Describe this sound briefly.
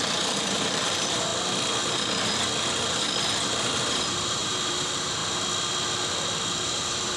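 Homemade belt-driven camshaft grinder running, its abrasive wheel spinning with a steady high whine.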